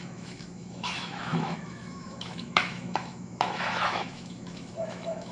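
Spoon stirring a wet filling of shredded chicken, cream cheese and cream in a metal bowl: squelching, with a few sharp clicks of the spoon against the bowl.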